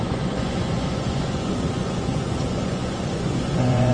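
Steady hum of running shop machinery: an even hiss with a low hum beneath it, unchanging throughout.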